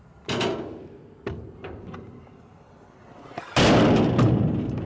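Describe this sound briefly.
Stunt scooter wheels rolling over skatepark ramps, with several sharp clacks as the scooter lands or hits the ramp.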